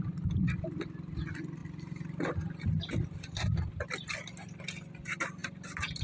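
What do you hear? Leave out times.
Scattered light clicks and knocks at an uneven pace over a steady low hum.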